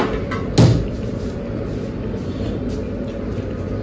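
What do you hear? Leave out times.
Metal dishes clanking as a steel bowl, brass bowl and spoon are stacked together on a plate.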